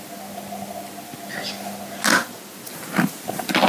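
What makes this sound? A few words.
clicks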